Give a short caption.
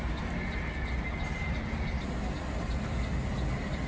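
Intercity bus running at speed, heard from inside the cabin: a steady engine drone and road noise with a heavy low rumble.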